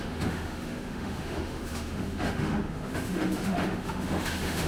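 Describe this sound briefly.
Heavy diesel construction machinery running steadily, with irregular metallic clanks and rattles over the engine note.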